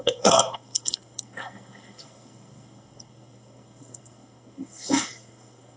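A person coughing hard once about half a second in, followed by a few faint clicks, then a softer second cough near the end.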